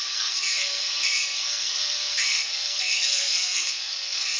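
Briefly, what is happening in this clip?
Electric angle grinder running at a steady whine while its disc grinds the cut end of a steel truck frame rail, smoothing off the sharp flashing left by the cut. The grinding noise swells and fades each time the disc bears on the metal.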